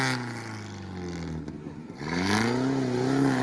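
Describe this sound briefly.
UAZ off-roader's engine under throttle as it pulls away over rough grass.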